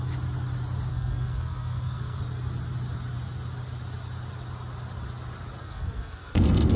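A car engine idling as a steady low hum while parked. About six and a half seconds in it cuts suddenly to much louder rain and road noise inside a car driving through the storm.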